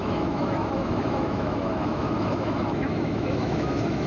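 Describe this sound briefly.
Cabin noise aboard a Boeing 747 taxiing after landing: a steady rumble from the jet engines and airframe.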